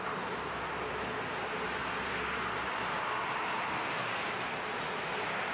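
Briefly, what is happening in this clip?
Steady, even rushing outdoor background noise with no distinct events, of the kind distant traffic makes.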